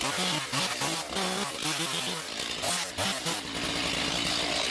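Stihl chainsaw running, revving up and down, then held at steady high revs from about three and a half seconds in.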